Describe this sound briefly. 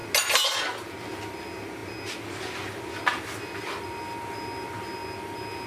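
Gas torch burner running with a steady rushing noise while heating a steel blade for hardening.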